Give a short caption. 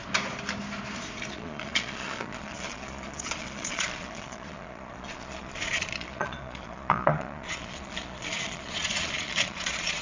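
Leaf lettuce being torn and pulled apart by hand, with the crinkling of a thin plastic clamshell tray: many short, irregular rustles and crackles over a faint steady hum.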